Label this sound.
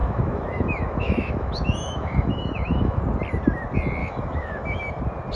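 bird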